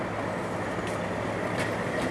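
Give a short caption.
English Electric Class 37 diesel locomotive running slowly on its approach, its V12 diesel engine humming steadily and growing louder, with a few short clicks.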